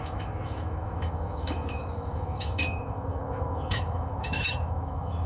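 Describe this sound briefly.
Hammer blows on a hand-held chisel set on red-hot iron on an anvil.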